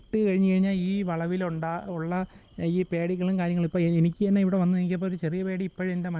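A man talking in Malayalam, almost without pause, over a steady, unbroken trill of crickets at night.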